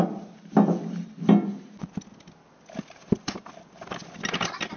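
A steel air-spring mounting bracket knocking and scraping against the truck's frame rail as it is worked into place by hand. Several dull bumps come first, then a few sharp knocks, then a run of scraping clatter near the end.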